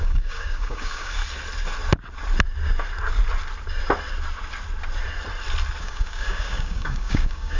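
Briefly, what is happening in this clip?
Fire hose stream spraying water onto a burning structure.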